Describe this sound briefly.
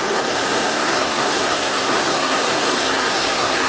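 Electric jigsaw cutting through a natural-edged yew board.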